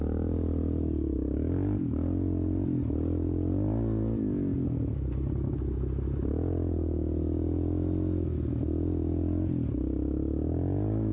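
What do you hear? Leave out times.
Yamaha Warrior 350 ATV's single-cylinder four-stroke engine, freshly rebuilt and on its break-in ride, running under load on a trail with its note rising and falling over and over as the throttle is worked.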